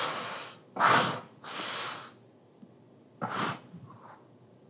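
A man's heavy, distressed breaths through hands cupped over his nose and mouth: four noisy breaths in the first four seconds, with a longer gap before the last.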